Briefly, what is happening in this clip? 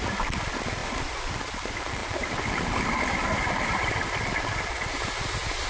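Steady underwater hiss picked up by the camera's microphone.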